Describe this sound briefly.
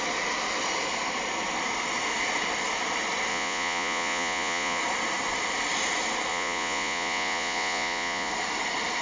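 Nickel Plate Road 765, a 2-8-4 Berkshire steam locomotive, blowing off excess steam from the top of its boiler while standing still to let off built-up pressure.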